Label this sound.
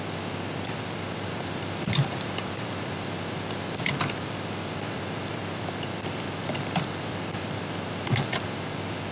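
computer mouse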